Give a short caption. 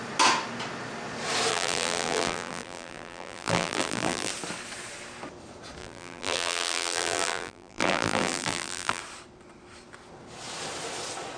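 Bakery kitchen work: irregular knocks and clinks of utensils, pans and dishes, with a few brief noisy swishes.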